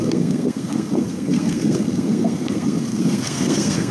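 Wind buffeting the microphone on open water, a steady low rumble, with a few faint clicks over it.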